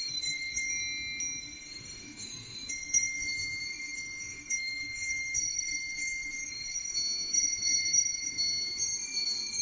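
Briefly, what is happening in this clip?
A set of Japanese metal and stone wind chimes (furin), including Myochin hibashi iron rods, Nambu cast-iron bells, Nousaku brass bells and a sanukite chime, ringing together in the wind.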